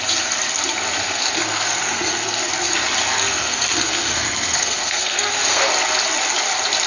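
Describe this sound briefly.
Marinated, rice-flour-coated chicken pieces deep-frying in hot oil in a kadai: a steady sizzle.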